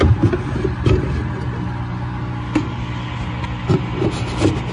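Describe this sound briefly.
A steady low mechanical hum.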